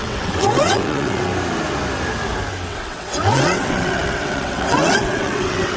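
Audi S5's 3.0-litre supercharged V6, fitted with an open cone air filter in place of the stock airbox, revved three times from idle. Each rev climbs quickly and falls back slowly.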